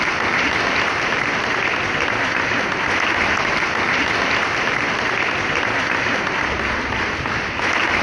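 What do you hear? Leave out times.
Audience applauding.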